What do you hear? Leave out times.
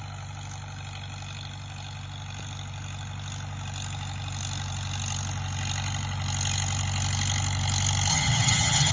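1947 Farmall M's four-cylinder engine running steadily as the tractor pulls a disc harrow through the field.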